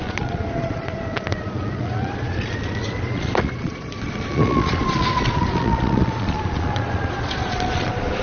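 Emergency vehicle siren wailing, its pitch falling slowly, rising once about two seconds in, then falling again. A single sharp knock about three and a half seconds in is the loudest sound.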